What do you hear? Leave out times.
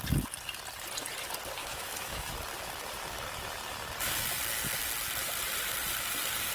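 Small DC motor whirring steadily as it turns a crank wheel that works the handle of a model hand pump.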